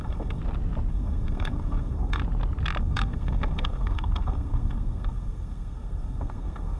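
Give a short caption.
Car cabin noise while driving.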